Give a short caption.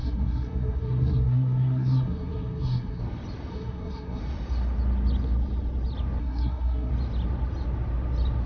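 GE diesel freight locomotives approach, their engines a low rumble.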